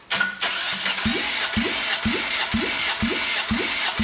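Starter motor cranking a Toyota 4ZZ-FE 1.4-litre four-cylinder engine on the bench for a cold compression test. It starts about a third of a second in and runs with a regular beat about twice a second, while the gauge on the third cylinder climbs to about 13 kg/cm².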